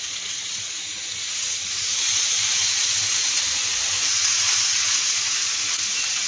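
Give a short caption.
Minced-chicken kabab patties sizzling in hot oil on a grill pan as they are laid down one after another.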